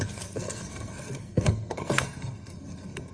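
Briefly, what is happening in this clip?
Hands pressing pork cutlets into dry breadcrumbs in a plastic tub: soft rustling of crumbs with a few light knocks.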